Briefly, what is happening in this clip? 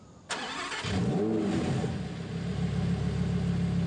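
2018 Lamborghini Huracan Performante's 5.2-litre V10 idling.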